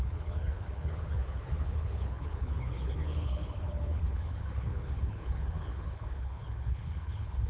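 Outdoor field ambience: a steady, uneven low rumble of wind on the microphone, with a few faint high chirps.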